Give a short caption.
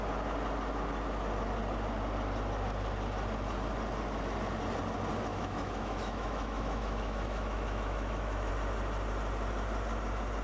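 CrossCountry HST Class 43 power car's MTU diesel engine running as the train moves slowly past along the platform.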